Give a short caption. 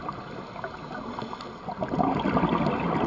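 Scuba diver breathing through a regulator underwater.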